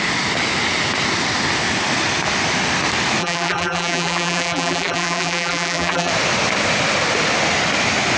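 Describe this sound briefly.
Steady rushing of a waterfall.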